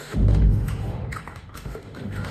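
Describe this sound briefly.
Close-up chewing and biting of pieces of masala chicken fry: a run of short wet clicks and small crunches from the mouth.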